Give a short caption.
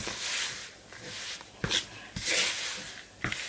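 Pastry blender cutting butter and shortening into flour in a plastic bowl: soft, irregular scraping and rustling through the crumbly mix, with occasional light knocks against the bowl.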